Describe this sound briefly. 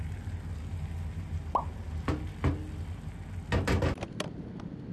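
Egg cooking sounds.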